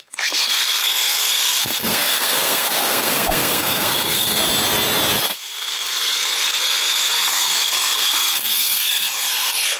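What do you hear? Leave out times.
Cordless angle grinder running with a steady whine, its disc worked against steel bars clamped in a bench vise in several passes with short breaks.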